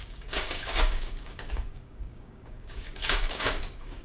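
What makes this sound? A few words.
card pack wrapper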